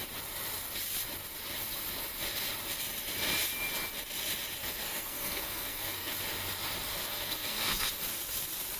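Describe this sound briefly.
Oxy-LPG cutting torch hissing steadily as it cuts through a steel car leaf spring, with occasional short pops.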